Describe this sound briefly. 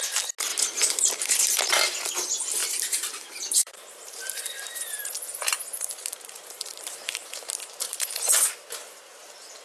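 A candy packet is being opened and handled: irregular crackling and clicks, loudest in a few short spells. Two faint chirps sound in the background.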